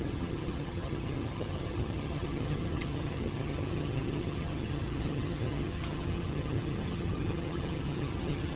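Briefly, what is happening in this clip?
Garbage truck's engine idling with the air-conditioning blower running, a steady low rumble heard inside the cab.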